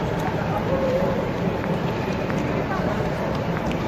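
Busy airport terminal hall ambience: indistinct chatter of many distant voices with footsteps and small scattered clicks over a steady background hum.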